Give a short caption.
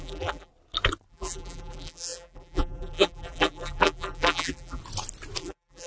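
Close-miked crunching and chewing of crispy fried food, with repeated crackly bites and wet chewing.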